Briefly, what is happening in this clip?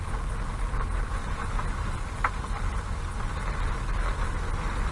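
Steady engine and tyre noise of a car driving slowly on an unpaved dirt road, heard from inside the cabin, with a few faint ticks.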